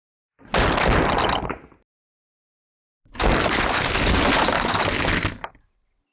Sound effects > Natural elements and explosions
homemade rock impact explosive sounds 01032026
avalanche, avatar, boulder, caving, concrete, crash, crashing, debris, destroy, destruction, earth, earthquake, elemental, explosive, fall, falling, gravel, hit, impact, rock, rubble, stone